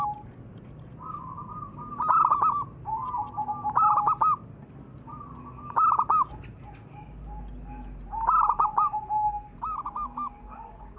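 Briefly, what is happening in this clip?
Zebra dove (perkutut) cooing.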